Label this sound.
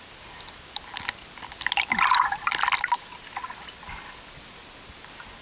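water bubbles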